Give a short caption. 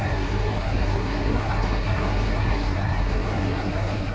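Steady running noise of a train hauled by a MÁV V63 electric locomotive, with a low steady hum.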